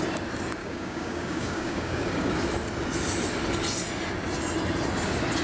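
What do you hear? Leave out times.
Double-stack container train's well cars rolling past on steel rails.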